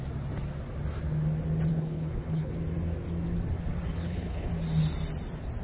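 Parked police car idling: a steady low engine hum. A brief rustle comes about five seconds in.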